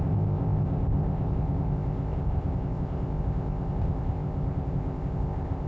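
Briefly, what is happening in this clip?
Car cabin noise while driving on an open highway: a steady low drone of engine and tyres on the road.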